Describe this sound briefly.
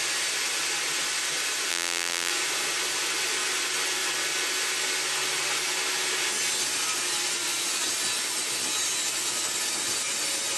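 Table saw running steadily, its blade ripping hardwood boards into strips, the sound changing a few times as the wood is fed through and cleared.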